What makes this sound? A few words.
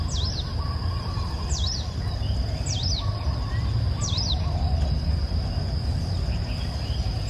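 bird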